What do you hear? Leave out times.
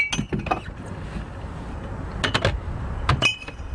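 Glass wine bottles dropping out of an open car door onto snow, with a series of knocks and clinks, a couple of them ringing briefly like glass. Later come scuffing and shuffling sounds as a person climbs out of the car.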